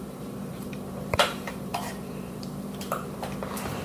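Light clicks and taps from hands on the closed plastic lid of an electric sandwich grill, the sharpest about one and a half seconds in, over a steady low hum.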